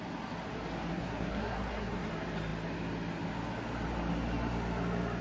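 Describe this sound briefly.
A motor vehicle's engine going by.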